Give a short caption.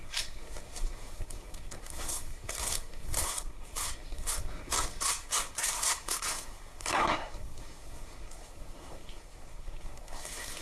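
Table knife scraping butter across crisp toast.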